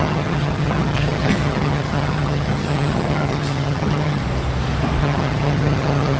Mitropoli, Corfu, Greece - Mitropoli Square - Πλατεία Μητρόπολης
Locals are talking while street constructions are taking place near them.
Kerkira, Greece, 1 April 2019